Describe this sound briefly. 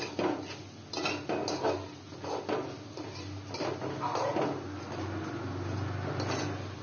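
Sliced onions and green chillies sizzling in oil in a heavy black karai, stirred with a steel spatula.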